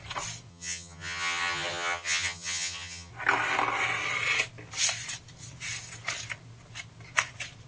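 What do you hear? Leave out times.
A sheet of colour paper being folded by hand into a triangle: irregular rustling and crinkling as it is handled, with short scrapes as the folds are pressed flat against a wooden tabletop.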